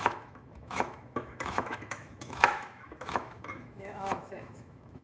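Chef's knife slicing through an onion and knocking on a wooden cutting board: a series of sharp, irregularly spaced knocks.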